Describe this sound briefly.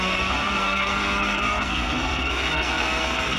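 Spec Racer Ford GEN3 race car's engine at speed, heard onboard with constant wind rush. The engine note climbs slowly.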